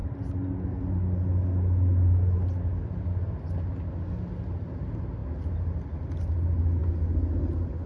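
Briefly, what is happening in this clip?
Low rumbling hum of a motor vehicle's engine, swelling and fading several times as traffic passes, with faint light clicking over it.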